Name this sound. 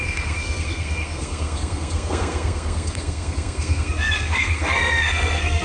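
rooster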